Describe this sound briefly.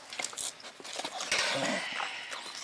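Dogs at a metal kennel gate: repeated clinks and rattles of the bars and wire mesh.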